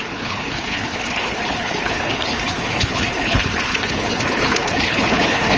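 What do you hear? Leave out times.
Tofu frying in a wok of hot oil: a steady sizzle with light crackles, slowly growing louder.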